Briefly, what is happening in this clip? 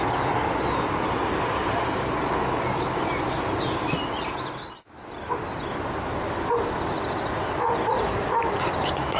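Outdoor ambience of steady background noise with small birds chirping faintly.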